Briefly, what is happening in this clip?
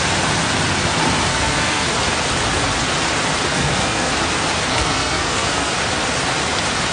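Steady hiss of heavy rain together with floodwater rushing down a flooded street.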